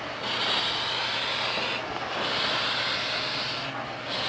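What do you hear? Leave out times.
Steam locomotive exhaust.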